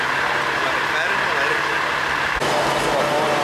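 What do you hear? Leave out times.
A fire engine's engine idling, a constant steady hum, with faint voices of people talking over it.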